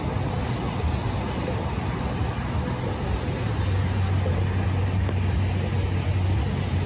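Ocean surf breaking and washing ashore, a steady rushing noise, with wind rumbling on the microphone that gets heavier about three and a half seconds in.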